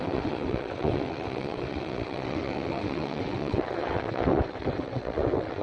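Big surf breaking and washing over a rocky shore, with wind buffeting the microphone into an irregular low rumble. It swells to a louder surge about four and a half seconds in.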